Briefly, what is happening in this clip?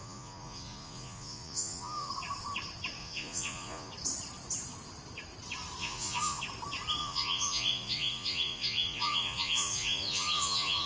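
Birds calling with insects trilling.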